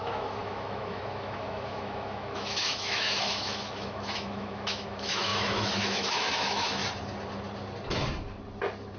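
Metal roasting pan scraping as it is pushed onto the rack of a hot oven, then the oven door shutting with a sharp clunk about seven and a half seconds in, followed by a couple of lighter clicks, over a steady low hum.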